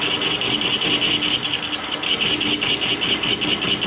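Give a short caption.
Metal lathe turning down the outside diameter of a rough cast wheel rim: a steady motor hum under a fast, rhythmic scraping of the cutting tool. The scraping eases off and comes back several times through the cut.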